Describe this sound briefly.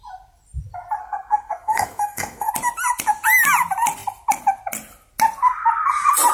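Pomeranian puppies whimpering in short high squeaks, with sharp clicks among them.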